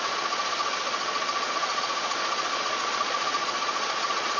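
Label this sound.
truck engine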